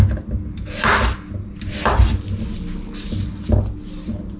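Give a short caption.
Chef's knife cutting peeled raw potatoes into chunks on a bamboo cutting board.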